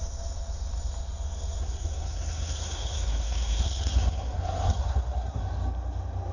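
Class 67 diesel locomotive hauling a rake of Pullman coaches past at close range: a heavy low rumble with a high hiss that grows loudest about three and a half to four and a half seconds in as the locomotive goes by, then the coaches rolling past.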